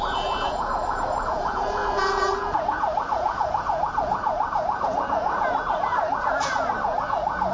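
Vehicle siren sounding in a fast yelp, its pitch sweeping up and down about four to five times a second without a break. One sharp click cuts across it near the end.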